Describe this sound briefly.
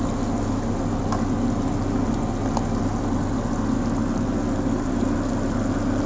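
Sardines and cabbage frying in a wok, a steady sizzle over a constant low hum from the stove area.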